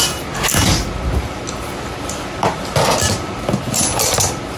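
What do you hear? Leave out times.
Metal-on-metal clinks and clatter of a valve spring compressor and small parts against a Suzuki Hayabusa cylinder head as it is stripped of its valves.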